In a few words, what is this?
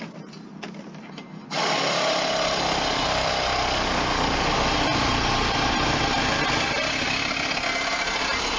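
reciprocating saw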